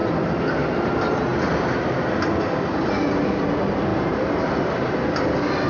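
Carousel running: a steady rumble from the turning platform and its drive, with faint clicks now and then.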